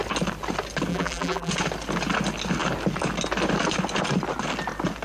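Many hurried footsteps of a group of men running and then walking over stony ground, a dense irregular clatter of steps.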